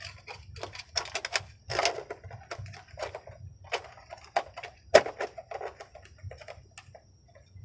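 Irregular plastic clicks and clacks from hands handling an RC buggy, with the sharpest knocks about two and five seconds in, fading out near the end. A faint steady high tone runs underneath.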